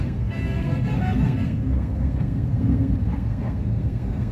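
Steady low engine and road rumble of a moving bus, heard from inside. In the first two seconds a multi-tone vehicle horn sounds a short tune of a few stepped notes.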